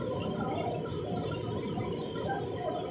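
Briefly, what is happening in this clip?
Multicolour printing press running steadily, with a fast regular ticking high up over its even mechanical din, a steady hum and small squeaks.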